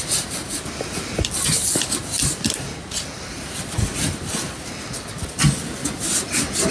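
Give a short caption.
A sponge scrubbing the plastic front bezel of a Samsung SyncMaster 700s CRT monitor: faint, irregular scratchy rubbing strokes.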